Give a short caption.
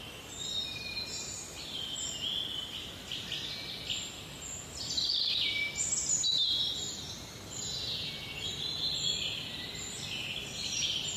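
Songbirds singing outdoors: many short, high, chirping phrases one after another, with several birds overlapping, over a faint steady background.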